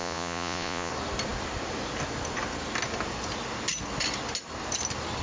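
A few light metallic clicks and knocks from a bearing puller being handled and set into a boat's gimbal bearing. They fall mostly in the second half, over a steady background hum.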